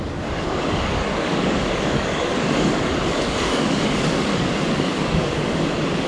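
Steady wind rushing over the camera microphone, mixed with the wash of the sea.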